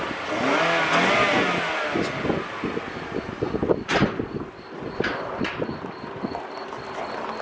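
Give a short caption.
The 2.5-litre four-cylinder engine of a 2014 Scion tC running at low revs as the car creeps forward. There is a steady hum.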